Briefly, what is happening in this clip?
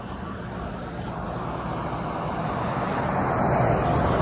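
A pickup truck driving past over a railroad grade crossing.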